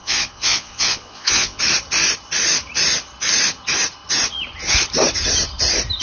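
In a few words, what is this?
spray paint can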